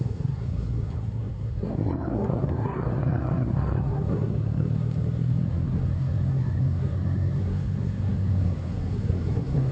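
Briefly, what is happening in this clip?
Yamaha TDM 850 parallel-twin engine running at low town speed, its low engine note stepping up and down with throttle and gear changes.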